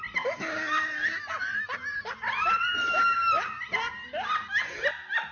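A woman laughing hard and high-pitched. Runs of short, rapid laughs surround a long, shrieking squeal of laughter about two seconds in.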